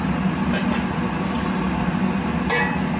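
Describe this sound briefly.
Steel pan and tea strainer knocking and clinking against glasses as tea is poured out.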